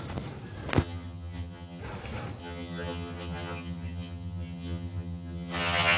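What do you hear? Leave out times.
Wet dogs moving about after a bath, with light clicks and rustles throughout.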